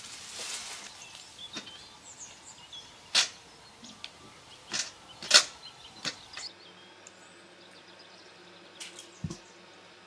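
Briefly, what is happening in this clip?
Pomegranates being snapped off the tree among rustling branches, with scattered sharp snaps.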